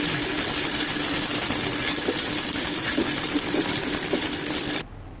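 Spring rolls deep-frying in a wok of hot oil: a steady sizzle full of fine crackling pops. It cuts off suddenly near the end.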